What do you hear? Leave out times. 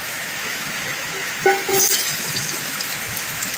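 Chopped vegetables tipped off a plate into a hot oiled skillet over a campfire, with a faint steady hiss and scattered small sizzling pops.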